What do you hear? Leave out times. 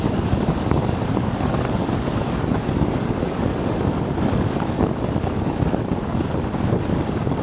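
Wind rushing over the microphone of a motorcycle riding steadily at road speed, with engine and road noise underneath.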